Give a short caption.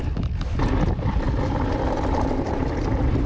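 Wind buffeting the microphone over the rolling noise of a mountain bike's tyres on hardpacked dirt as it rides a jump trail, with a few brief dips in the noise.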